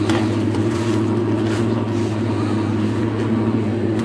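Steady low hum of supermarket machinery, several held tones that do not change, with a few faint clicks of packaging being handled near the start.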